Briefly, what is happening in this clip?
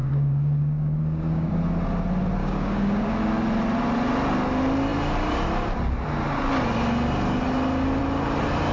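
Ford Triton 6.8-litre V10 in a 1970 Ford F100, breathing through a 2.5-inch X-pipe exhaust, pulling through the gears of its five-speed manual.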